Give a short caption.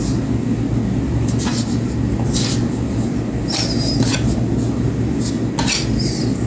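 Scattered light clicks and taps from a palette knife and palette being handled, over a steady low hum.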